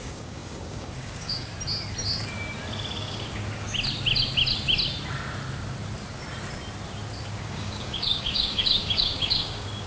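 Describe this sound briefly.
Wild turkey gobbling.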